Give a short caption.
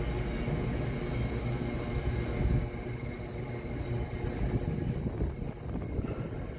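Diesel freight locomotive hauling oil tank wagons past at close range.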